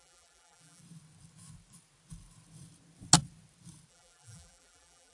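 A black bear bumping and rubbing against a trail camera at close range: low, irregular scraping and rustling on the camera, with one sharp knock a little before three and a half seconds in and a softer bump about a second later.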